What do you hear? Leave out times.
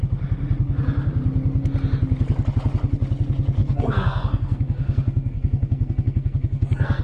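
Can-Am Outlander 700 ATV's single-cylinder engine idling with a steady, rapid pulse, neither revving up nor dying down. A few short, brighter noises come and go over it.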